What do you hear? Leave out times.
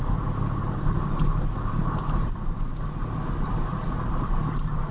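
Car being driven, heard from inside: steady engine and road rumble with an even mid-pitched hum over it.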